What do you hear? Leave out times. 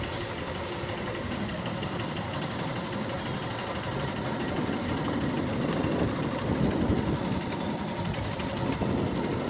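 Motor scooter engine running as it is ridden at a steady pace.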